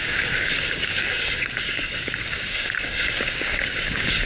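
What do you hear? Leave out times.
Bicycle tyres rolling over a dirt trail strewn with dry leaves: a steady crunching hiss with many small clicks and rattles from the bike, and a few louder crunches.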